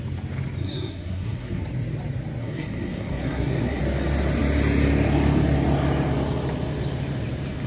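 A motor vehicle's engine running low and steady, swelling to its loudest about five seconds in and then fading, as if passing by.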